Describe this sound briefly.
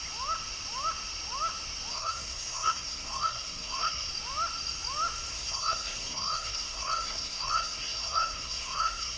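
Laughing falcon (acauã) singing.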